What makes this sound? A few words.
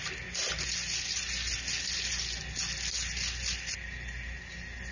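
pepper mill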